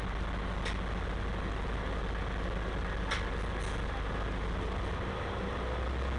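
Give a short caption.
City transit bus running, heard from inside the passenger cabin.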